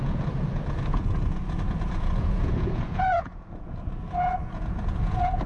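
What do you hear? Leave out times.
Road traffic droning across a steel bridge, mixed with wind on the microphone as a bicycle rides along its walkway.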